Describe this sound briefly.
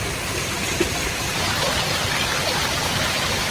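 Steady rushing of running water, the sound of a stream and waterfall.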